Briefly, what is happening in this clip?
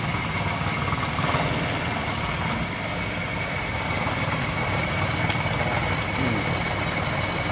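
Wood lathe running with a steady hum.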